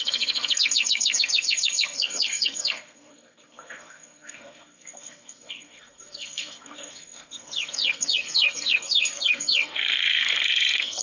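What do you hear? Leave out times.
Domestic canary singing.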